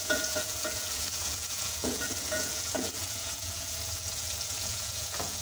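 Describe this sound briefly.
Chopped tomatoes tipped into hot oil and fried onions in an aluminium pot.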